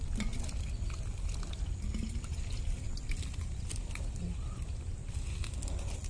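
Small wet splashes and pats in a shallow muddy puddle as small fish flop about and hands grab at them, scattered and irregular, over a low steady rumble.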